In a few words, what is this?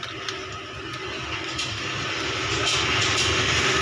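rumble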